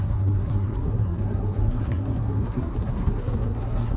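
Motorhome driving at road speed, heard from inside the cab: a steady low engine and road drone, with light clicking and rattling from the cabin.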